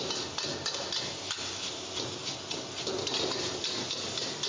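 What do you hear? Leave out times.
Steel ladle and metal spatula clanking and scraping against a wok as fried rice is stir-fried.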